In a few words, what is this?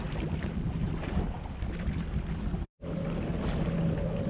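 wind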